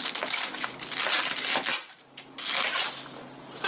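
Chef's knife cutting cabbage leaves on a cutting board: a run of irregular, crisp crunching cuts through the leaves, with the blade knocking on the board.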